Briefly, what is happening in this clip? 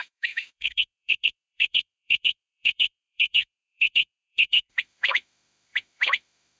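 Common quail calling: a couple of harsh, raspy notes.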